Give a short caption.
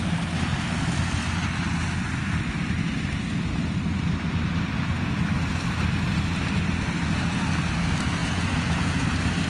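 Corn combine harvester running steadily while it picks standing corn: a constant engine hum with the noise of its machinery over it.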